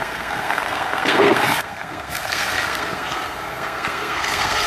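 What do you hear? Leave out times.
Red lentils sizzling in a hot clay pot while a spoon stirs and scrapes them, with a couple of knocks of the spoon against the pot.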